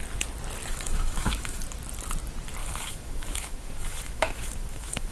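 Wooden spoon mixing sticky curry rice in a glass bowl: soft scraping, with irregular sharp clicks of the spoon against the glass.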